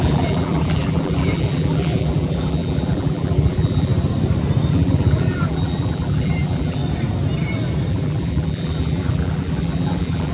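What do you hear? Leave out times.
Steady, fairly loud low rumbling background noise.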